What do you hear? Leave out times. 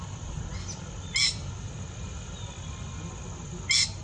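Red-wattled lapwing calling.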